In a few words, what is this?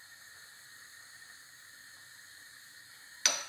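spoon and pan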